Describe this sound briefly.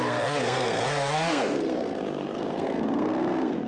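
Petrol chainsaw cutting into a coconut palm trunk at full throttle, its engine speed rising and falling again and again.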